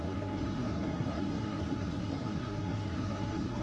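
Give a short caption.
Bus engine running steadily on the road.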